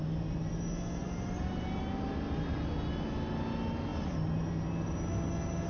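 Supercharged Saab 9-7X V8 under boost in a hard acceleration pull, heard from inside the cabin: the engine note and a thin high supercharger whine rise together. Both drop at a gear shift about four seconds in, then climb again.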